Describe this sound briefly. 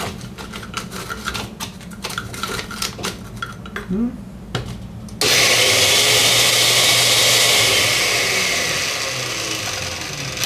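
Ice cubes clattering and knocking inside a blender jar.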